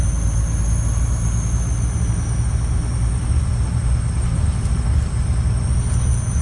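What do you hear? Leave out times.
Scania DC9 9-litre inline-six diesel of a Scania N94UD double-decker bus running under way, heard from inside the bus, with a loud high whistle from a leaking turbocharger. The whistle swells and fades several times as the engine pulls and eases off.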